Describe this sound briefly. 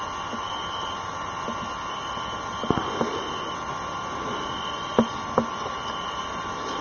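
Crickets chirring in a steady, high-pitched chorus.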